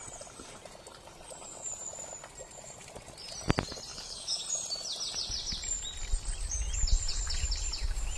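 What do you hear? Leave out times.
Small birds chirping.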